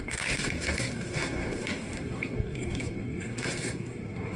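A small paper pouch of cake mix crinkling as it is shaken and squeezed to empty the powder into a bowl: a louder rustle about half a second in, then a few short, soft crinkles.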